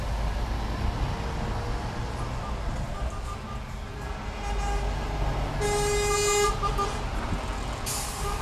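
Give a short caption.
Convoy of heavy trucks, Scanias among them, driving past close by with a steady low engine rumble.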